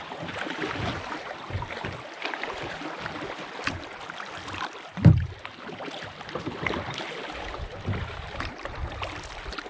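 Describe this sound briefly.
Water lapping and splashing around a moving kayak, with a few low thumps scattered through.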